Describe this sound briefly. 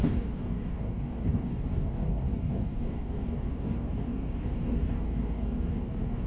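MAN NG 313 articulated city bus under way, heard on board: its diesel engine drones deep and builds as the bus pulls, with a thin whine gliding up and down in pitch from the ZF automatic gearbox drivetrain.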